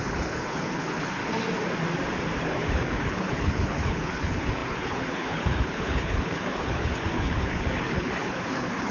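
Steady rushing noise with irregular low rumbles.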